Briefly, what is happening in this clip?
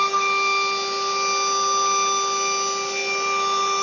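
CNC router spindle cutting solid-surface sheet, a loud steady high whine with several pitched tones.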